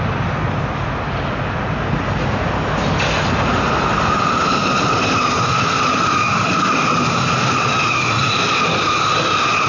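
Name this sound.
siren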